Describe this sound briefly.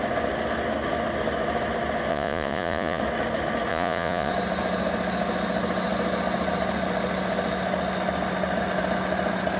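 Bridgeport-style CNC mill spindle running steadily while an end mill cuts a metal block. The spur gears in the head run louder than the owner would like, which he puts down to their loose tolerance. The head also vibrates, which he suspects comes from an old belt or a poor bearing.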